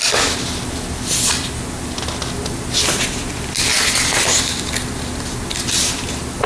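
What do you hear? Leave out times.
Paper being handled close by: irregular rustling and crinkling on and off.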